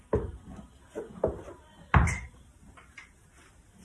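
A horse's hooves stepping on the barn aisle floor: a few separate, uneven thuds, the loudest about halfway through.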